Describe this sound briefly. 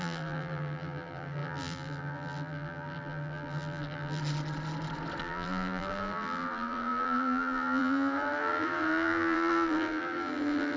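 Suzuki sportbike engine heard from on board, with wind rush.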